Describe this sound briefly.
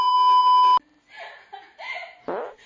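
Laughter in rising and falling squeals.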